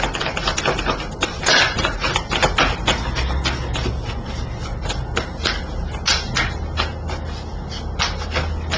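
Tarot deck being shuffled by hand: an irregular run of small card clicks and flicks, with one sharp snap about a second in.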